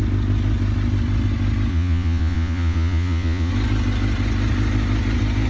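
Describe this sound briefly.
Suzuki GSX-R1000 K1's inline-four engine idling steadily through an Arrow aftermarket exhaust.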